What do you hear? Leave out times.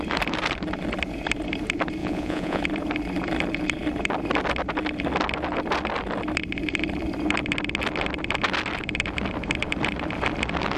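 Bicycle riding on a paved path, heard from a handlebar-mounted camera: a steady rushing noise with wind buffeting the microphone, and frequent small rattles and knocks from the bike over the pavement.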